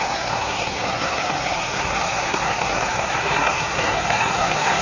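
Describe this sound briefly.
Class 31 diesel locomotive working hard under power, heard from a coach window behind it: a steady heavy engine thrash with a whine climbing in pitch, growing louder.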